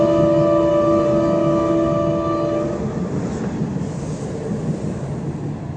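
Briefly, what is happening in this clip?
Hyundai Rotem HRCS2 electric trainset running past with a continuous rumble of wheels on rail.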